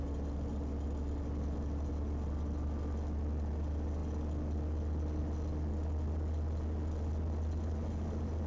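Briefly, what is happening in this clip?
Volvo B7TL double-decker bus under way, heard from inside the passenger saloon: a steady drivetrain drone with a whine from its Voith automatic gearbox and the hoover-like rush of its engine cooling fan.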